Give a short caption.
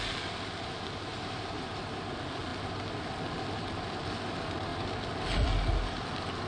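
Diced vegetables sizzling steadily in a wok.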